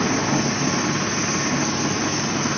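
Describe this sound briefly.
Steady hiss of a compressed-air spray gun spraying spray-chrome solutions onto a steel wheel rim, over the continuous running of an air compressor.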